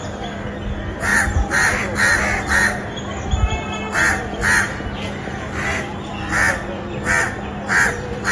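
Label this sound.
crow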